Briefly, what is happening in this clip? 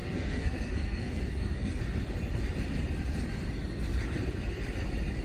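Amtrak Auto Train bi-level autorack cars rolling steadily past on the rails, a continuous rumble of wheels on track with a faint steady high tone above it.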